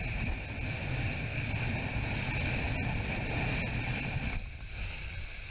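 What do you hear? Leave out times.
Wind buffeting the microphone over the rush of water along the hull of a small sailboat under way.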